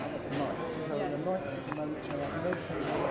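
Café hubbub: overlapping conversation from many people around the room, with a few light sharp clinks about halfway through.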